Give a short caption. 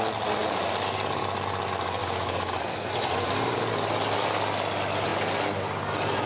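Engines of demolition-derby mini-trucks running hard: a loud, steady engine drone under a thick noisy hiss.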